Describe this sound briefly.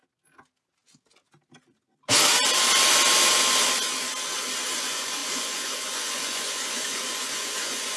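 Electric saw with a reciprocating blade cutting 3/8-inch aluminium plate, started and stopped several times.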